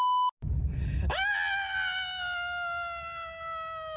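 A steady test-tone beep lasting about half a second, then after a short gap a young man's long, high-pitched yell of "ahh" over the low rumble of a car cabin. The yell starts about a second in and is held for about three seconds, sinking slowly in pitch.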